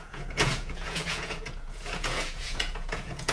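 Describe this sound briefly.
Hands working inside a partly dismantled mini hi-fi: irregular clicks, taps and scraping of plastic and metal parts being handled and fitted.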